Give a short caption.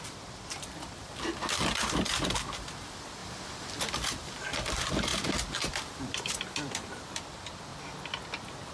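Ratchet wrench clicking in quick runs as a 5/8 socket on a long extension turns out the mounting bolts of a Volvo Penta SX sterndrive.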